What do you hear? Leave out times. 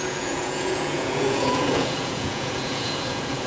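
Boeing 737's auxiliary power unit, a small gas turbine, spooling up just after its starter drops out.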